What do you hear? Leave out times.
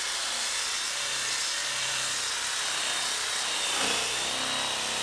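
Electric drill spinning a rotary sanding pad against wood: a steady motor whine over a continuous rasping sanding hiss.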